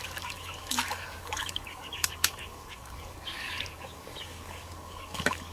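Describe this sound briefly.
Shallow stream water splashing and dribbling in scattered short bursts as hands grope in the water and lift out mussels.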